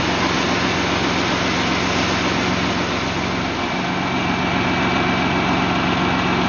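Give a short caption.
Fire engine's diesel engine running steadily, driving the pump that feeds the hose line.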